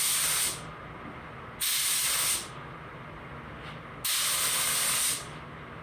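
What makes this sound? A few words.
spray gun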